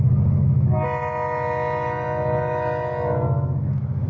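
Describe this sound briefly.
R.J. Corman freight train's diesel locomotive air horn sounding a series of long and short blasts, the warning for the grade crossing.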